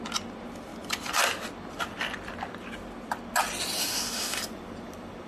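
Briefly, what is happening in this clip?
Small clicks and taps of a matchbox being handled.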